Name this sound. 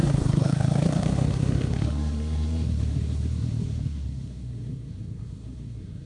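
ATV engine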